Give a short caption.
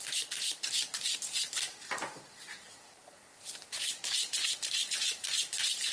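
A deck of Lenormand cards being shuffled by hand.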